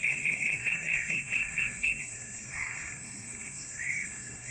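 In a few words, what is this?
birds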